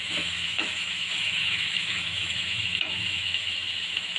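Chicken pieces in tomato purée and spices sizzling steadily in a frying pan as a spatula stirs them, with two light clicks of the spatula against the pan, about half a second in and again past the middle.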